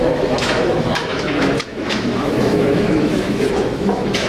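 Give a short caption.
Background voices talking, with scattered short, sharp clicks throughout.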